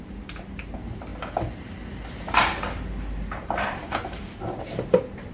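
Scattered light clicks and knocks of plastic parts and wire connectors being handled while wires are fitted to a vacuum cleaner's cable reel. The loudest knock comes about two and a half seconds in.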